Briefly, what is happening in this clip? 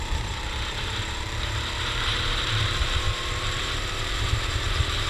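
Cadet racing kart engine running at race pace, its pitch rising and falling over and over as it speeds up and slows through corners, over a constant low rumble.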